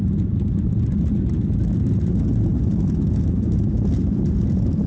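Boeing 737-800's CFM56-7B turbofan engines at takeoff thrust during the takeoff roll, heard inside the cabin as a loud, steady low rumble.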